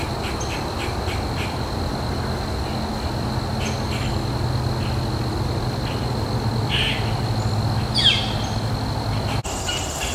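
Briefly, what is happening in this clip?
Outdoor woodland ambience: insects trilling as a steady high drone.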